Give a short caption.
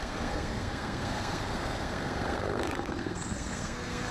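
RC model plane's engine running with wind rushing over its onboard camera's microphone during a low pass and climb.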